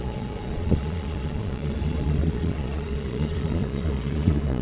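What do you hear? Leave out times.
Steady low rumble of diesel switcher locomotives working out of view, with a constant hum running through it.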